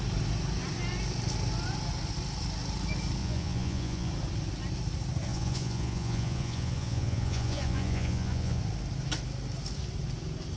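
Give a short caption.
Busy street-market ambience: many people talking at once, with motorcycle engines running and passing close by.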